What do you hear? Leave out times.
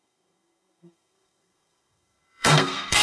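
A 6.5-284 rifle shot and its bullet striking a hanging steel plate target.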